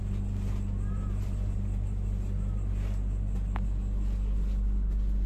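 Steady low hum inside a passenger train carriage, with one short sharp click about four seconds in.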